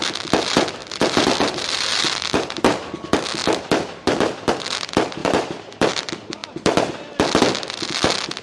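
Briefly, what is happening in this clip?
Fireworks going off in a rapid string of sharp bangs.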